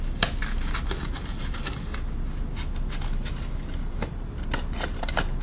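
Scattered light clicks and rustles of a paper decal sheet being handled and cut with scissors, the sharpest click near the end.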